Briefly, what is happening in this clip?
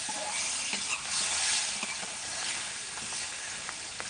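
Hilsa fish-head pieces frying in hot oil in a metal karai, sizzling steadily while a metal spatula stirs and scrapes the pan.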